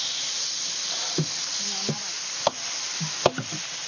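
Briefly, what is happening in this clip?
Elephant foot yam paste sizzling in hot oil as it is tipped into a large metal pan of fried onions and spices, with a steady hiss.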